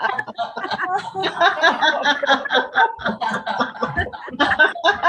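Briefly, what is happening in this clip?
Several people laughing at once over a video call, a continuous jumble of chuckles and laughs: the group's deliberate laughter-yoga laugh.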